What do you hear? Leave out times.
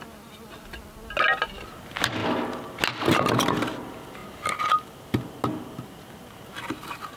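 Batoning kindling: a fixed-blade knife driven down through a short length of dry firewood by knocks of a wooden baton on its spine. Repeated sharp knocks in irregular clusters, with the wood cracking as it splits and thin split sticks clinking as they fall onto each other.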